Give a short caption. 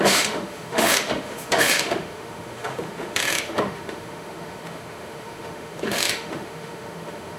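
Socket ratchet wrench clicking in short spells as the rear hatch bolts are snugged down after realignment.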